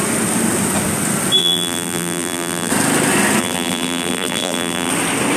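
Steady street-side background noise with a brief sharp clink about one and a half seconds in.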